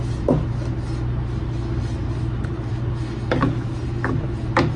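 Wooden spoon knocking and scraping against a stainless steel pot while stirring chicken in a thick sauce: a few short knocks, the loudest about half a second in, over a steady low hum.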